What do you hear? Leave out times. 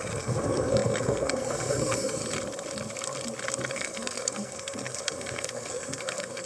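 Scuba diver's breathing underwater.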